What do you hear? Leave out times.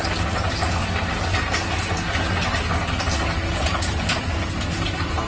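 A wooden spoon stirring and scraping fried aubergine and paneer in a frying pan, heard as short scattered scrapes, over a loud, steady low mechanical hum.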